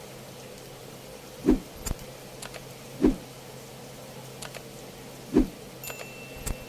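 About six sharp metallic knocks, irregularly spaced, each ringing briefly: a utensil or sauce container striking the steel wok while tomato sauce is added to the vegetables, over a steady low hum.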